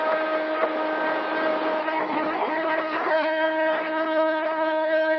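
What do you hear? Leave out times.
Pro Boat Sonicwake 36-inch RC boat's brushless motor whining at a steady pitch on a 4S battery, picked up by an onboard camera, over water rushing along the hull.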